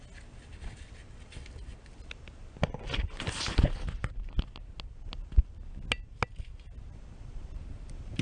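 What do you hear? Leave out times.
Camera handling noise and movement: irregular knocks, clicks, scrapes and rustling as a person shifts about and handles the camera, with a few sharper thumps.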